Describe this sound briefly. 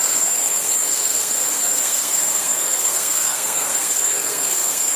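Rainforest insects droning on one steady high pitch over a constant background rush.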